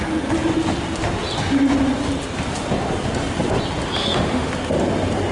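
A horse walking on the sand footing of an indoor riding arena, its hoofbeats landing as soft, irregular knocks.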